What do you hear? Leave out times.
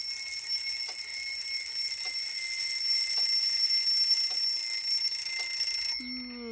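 Twin-bell alarm clock: faint ticking.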